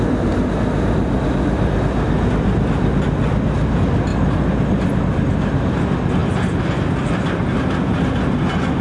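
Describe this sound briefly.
Class 37 diesel locomotive's English Electric V12 engine running as it passes, hauling a train of flat wagons.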